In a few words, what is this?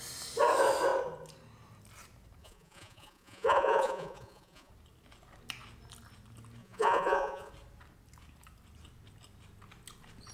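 human exclamation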